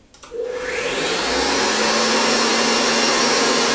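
Electric stand mixer switched on to high speed: a click, then the motor and whisk spin up over about a second to a steady whir, beating egg white with pumpkin and apple purée.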